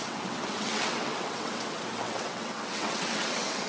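Steady, even hiss of indoor room noise, with no distinct event.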